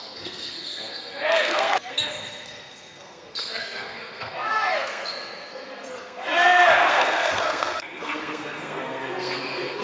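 Basketball game in a gym: a ball bouncing on the hardwood and players shouting. Three loud shouts come at about one and a half, five and seven seconds in, and the last is the loudest, as the ball goes through the hoop.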